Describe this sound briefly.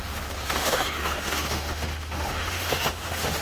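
Toyota Land Cruiser FJ80's inline-six engine giving a low, steady hum as the truck crawls slowly over loose rock, with frequent crunches and clinks of stones shifting and knocking together under the tyres.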